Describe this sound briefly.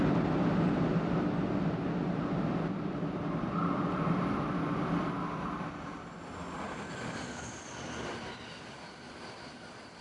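N700 series Shinkansen running through the station at speed.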